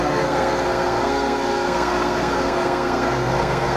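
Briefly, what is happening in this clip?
Steady machine-shop noise from a CNC mill and the machinery around it.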